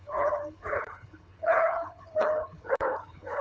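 A dog barking repeatedly in the background: about seven short barks, roughly half a second apart.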